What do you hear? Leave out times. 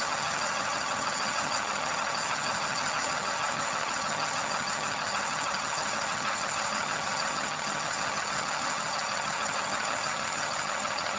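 2008 International MaxxForce DT inline-six diesel engine, just started.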